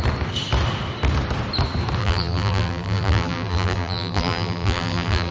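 Several basketballs being dribbled at once on a hardwood gym floor: a dense, irregular stream of overlapping bounces, with brief high squeaks here and there.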